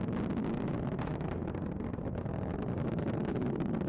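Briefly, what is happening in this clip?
Falcon 9 first stage, its nine Merlin 1D engines firing during ascent, heard from the ground as a steady, loud, crackling rumble.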